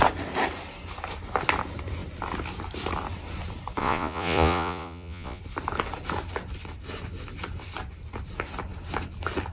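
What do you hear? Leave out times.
Paper rustling and crinkling as a dog noses and pulls at the folded pages of an old book to get treats hidden between them, with a few louder sharp crackles of paper.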